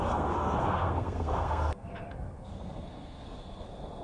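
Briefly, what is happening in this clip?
Wind buffeting an action camera's microphone.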